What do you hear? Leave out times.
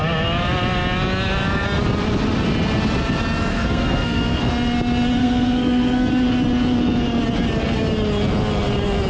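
Direct-drive dirt kart engine running flat out around the track, heard on board. Its revs rise and fall with road speed through the corners, since a direct-drive kart has no clutch between engine and axle.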